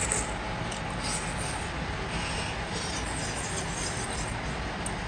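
A person slurping noodles off a fork near the start, then blowing out through pursed lips against the heat of a very spicy broth, over a steady low background rumble.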